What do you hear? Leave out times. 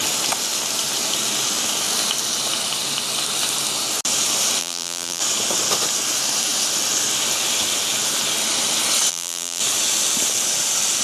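Thin slices of beef brisket sizzling steadily on a hot stone-coated grill pan.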